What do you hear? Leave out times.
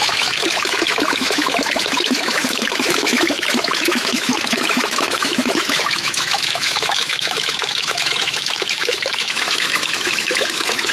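Water trickling and splashing steadily as it runs over concrete into a small garden pond.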